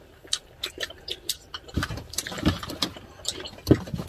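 Close-miked eating: scattered quick clicks and light taps of a wooden spoon and chopsticks against glass bowls, with a few duller knocks and mouth noises from chewing.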